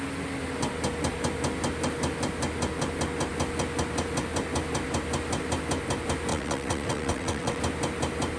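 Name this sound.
hydraulic breaker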